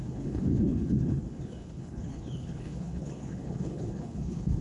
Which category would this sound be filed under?
Sound effects > Natural elements and explosions